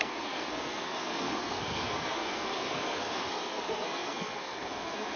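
Steady wash of ocean surf, with some wind on the microphone. A brief click sounds under half a second in.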